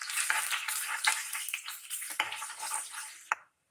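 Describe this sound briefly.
Hot oil sizzling and crackling in a kadhai as chopped aromatics and spices fry, with a spoon stirring against the pan.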